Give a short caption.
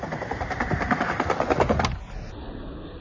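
Skateboard wheels rolling fast over stone tiles, a rapid clatter as they cross the joints.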